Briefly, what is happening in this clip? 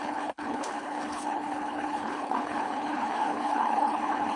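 Steady hum inside a car cabin, an even noise with a low constant tone running under it.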